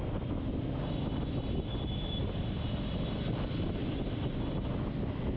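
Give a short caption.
Road traffic: a steady loud rumble of motor vehicles.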